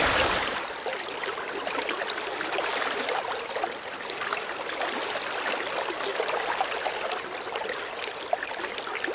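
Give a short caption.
River current running over a riffle: a steady, even rush of flowing water.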